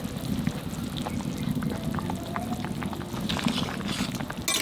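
Potato and vegetable-stem curry simmering in a kadai on a wood fire: a steady low bubbling with scattered small clicks. Near the end a short, sharp scrape as the spatula stirs against the pan.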